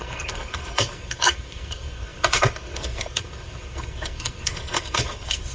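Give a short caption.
Scattered light clicks and taps, some in quick pairs and one quick triple, from a small screwdriver and tiny screws being handled against a laptop's plastic bottom cover while its screws are removed.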